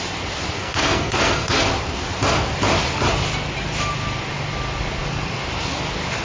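Meat cleaver chopping roast chicken on a wooden chopping board: six sharp chops in quick succession starting about half a second in, then two lighter chops near the end.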